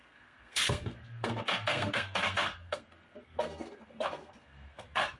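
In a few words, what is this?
spinning top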